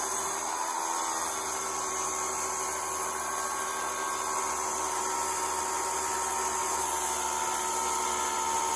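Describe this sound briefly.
Tile saw running and cutting through a geode, the blade grinding steadily through the stone.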